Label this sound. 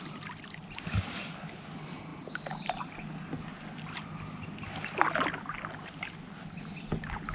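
kayak paddle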